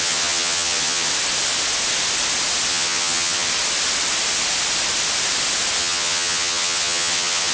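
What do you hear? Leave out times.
Loud, steady static hiss, strongest in the high treble. No speech or other sound can be heard through it, even though the interviewee is talking: the audio track carries only noise.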